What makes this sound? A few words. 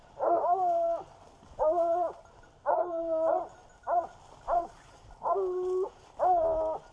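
hound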